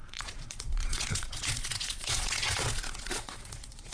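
Foil wrapper of a hockey card pack being torn open and crinkled by hand, a dense run of crackles loudest in the middle.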